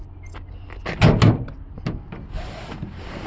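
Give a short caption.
Toyota pickup's tailgate being unlatched and let down.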